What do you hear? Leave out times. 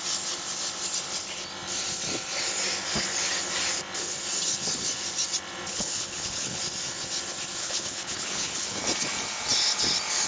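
Compressed-air paint spray gun hissing steadily as it sprays paint.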